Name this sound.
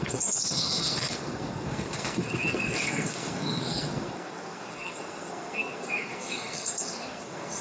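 plastic wrap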